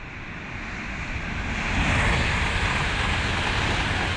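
Rushing noise with no clear pitch, swelling to a peak about two seconds in, holding, then easing off near the end.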